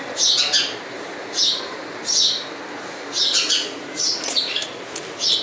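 Rose-ringed parakeet giving short, high chirps, about one a second, in a steady run.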